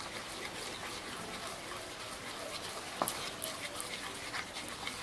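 Plastic spoon stirring white glue and green food colouring in a plastic bowl: faint scraping and clicking, with a couple of sharper clicks of the spoon against the bowl a little past the middle.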